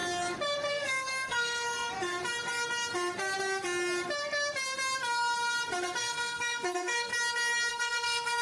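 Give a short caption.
Tour bus 'basuri' telolet horn playing a loud tune: a quick run of changing notes over a steady held tone.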